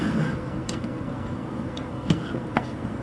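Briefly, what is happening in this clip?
Light clicks and taps of a small precision screwdriver working screws out of a Canon Rebel T3 camera body.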